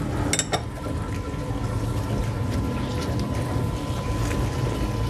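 Steady workshop background noise with a faint steady whine, and a few light clicks about half a second in.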